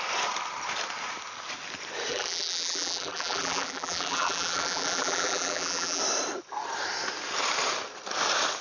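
Dry fallen leaves crunching and scraping loudly as a person crawls and lunges across the forest floor, in long noisy stretches with a brief break about six and a half seconds in.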